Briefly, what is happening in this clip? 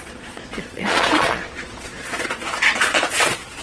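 Wrapping being crinkled and torn off a parcelled book, in three spells of rustling.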